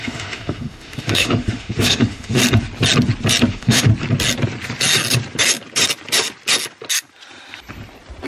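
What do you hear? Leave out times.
Socket ratchet on a long extension clicking in quick, repeated strokes as it backs out a 14 mm front seat mounting bolt.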